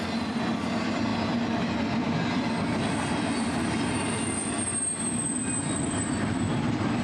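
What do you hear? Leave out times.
BNSF double-stack intermodal train's well cars rolling past at speed: a steady rumble and clatter of wheels on rail.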